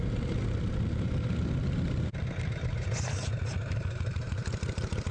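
Harley-Davidson Shovelhead V-twin engine running while riding, at first under a steady rush of wind noise. About two seconds in, the sound breaks off abruptly. After that the engine runs more slowly, and each firing pulse can be heard.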